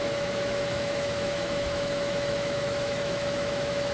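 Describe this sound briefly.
Shop dust-extraction vacuum running with a steady hum, under the rubbing of a hand sanding block on body filler.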